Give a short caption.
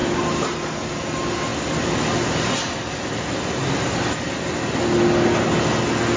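Sawmill production line running: steady mechanical clatter of chain and roller conveyors carrying timber, with frequent knocks and a hum that comes and goes several times.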